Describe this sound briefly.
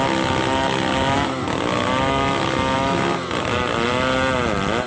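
Stihl 070 two-stroke chainsaw running at high revs while ripping lengthwise along a large log, its pitch wavering up and down under load.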